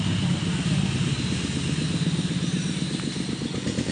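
A steady low mechanical hum, with a faint high whine above it.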